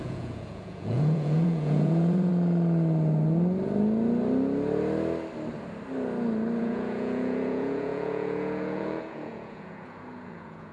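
2005 Ford Mustang GT's 4.6-litre V8 through a Magnaflow cat-back exhaust with race mufflers, accelerating hard. The note climbs, drops at a gear shift about five and a half seconds in, climbs again, then fades as the car pulls away into the distance.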